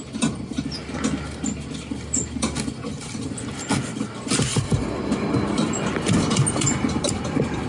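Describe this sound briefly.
Irregular scratching and tapping on cardboard as a corn snake constricts a live rat, the coils and the rat's feet shifting against the box floor.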